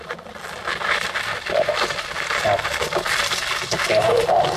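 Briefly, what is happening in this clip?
Fish frying in hot oil in a nonstick pan, sizzling and crackling.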